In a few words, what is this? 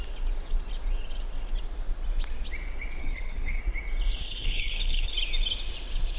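songbird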